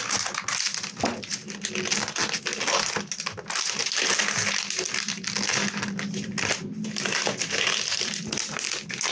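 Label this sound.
foil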